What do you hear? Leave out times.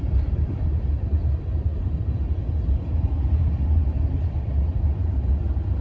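Freight train of tank cars rolling past: a steady rumble of wheels on rail.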